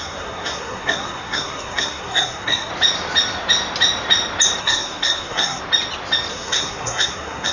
Seriema bird on early morning in the interior of Minas Gerais, Brazil.
Região Sudeste, Brasil, 24 February 2021